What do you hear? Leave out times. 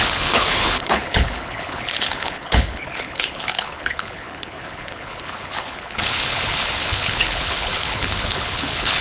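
Food frying in oil in a shallow metal pan over a campfire: vegetables and chopped tomatoes sizzling, in stretches that start and stop abruptly. A wooden spatula scrapes and taps the pan now and then.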